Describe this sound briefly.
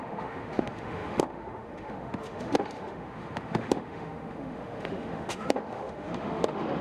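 Tennis ball hit back and forth in a long baseline rally on a hard court.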